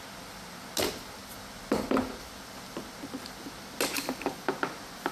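Hand-handling knocks and clicks of plastic and sheet-metal parts inside a washing machine's top control panel as the water-level pressure sensor is worked out of its mount. Two sharp knocks come close together about one and a half seconds in, then a run of lighter clicks.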